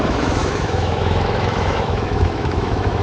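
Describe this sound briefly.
Small engine of a cabbage transplanter running steadily with a low hum and some clatter.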